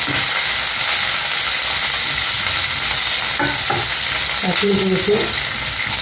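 Whole garlic cloves sizzling steadily in hot mustard oil in a frying pan while being stirred with a spatula, with a few light knocks of the spatula against the pan.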